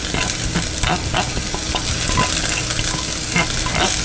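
Chopped fennel and onion sizzling in olive oil in a pot on medium-high heat, with a few light taps and scrapes as a spoon scrapes onion out of a measuring cup into the pot.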